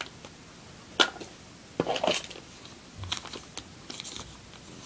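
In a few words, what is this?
plastic bag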